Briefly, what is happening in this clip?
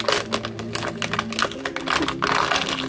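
Packaging being crinkled and pulled open by hand: a run of scratchy rustles.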